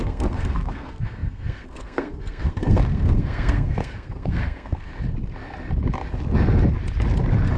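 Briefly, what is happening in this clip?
Mountain bike riding over sandstone slickrock: a steady low rumble from the tyres, with frequent knocks and clicks as the bike rattles over the bumpy rock.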